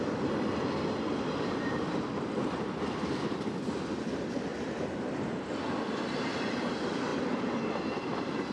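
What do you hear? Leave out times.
Autorack cars of a passing CN freight train rolling by close up: steel wheels rumbling and clattering on the rails in a steady, loud din.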